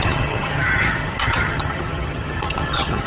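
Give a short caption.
Scattered clicks and short metallic knocks of a ratchet wrench and hands working on the ignition coils of a Maruti Suzuki Baleno's engine, while the coils are being taken out to swap cylinders 3 and 4 and see whether the misfire follows the coil.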